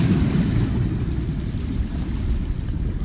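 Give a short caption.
Wind buffeting the microphone over small waves washing against the rocks of a seawall.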